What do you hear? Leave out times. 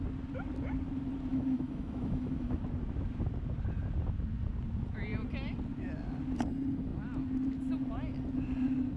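Wind rushing over the microphone high up on a parasail in flight, with a steady low drone throughout.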